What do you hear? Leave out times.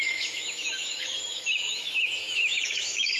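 Background birdsong: many small birds chirping and twittering, short high calls overlapping one another.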